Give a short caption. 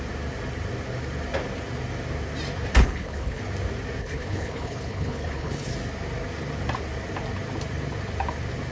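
Steady low rushing noise of a kitchen at work, with a few sharp clinks.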